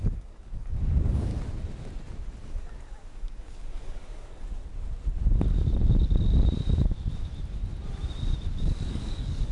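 Strong, gusty wind buffeting the microphone: a loud low rumble that surges and eases with the gusts. A thin, steady high whistle joins in a little past halfway.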